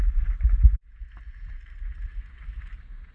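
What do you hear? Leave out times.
A short splash and slosh of water as a black bream is let go into the river by hand, over a heavy low rumble.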